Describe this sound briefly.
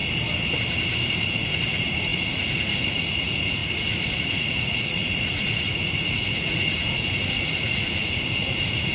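Night chorus of crickets trilling steadily and without a break.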